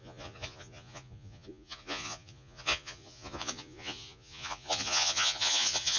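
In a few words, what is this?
card pack wrapper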